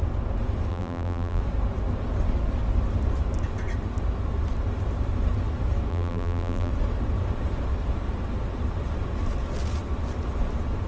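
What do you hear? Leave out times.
Steady low rumble of a moving coach bus's engine and tyres, heard from inside the cabin behind the driver.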